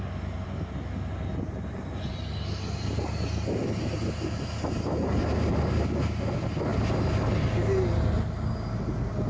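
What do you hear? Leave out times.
Motorboat engine running under way, with wind rushing over the microphone.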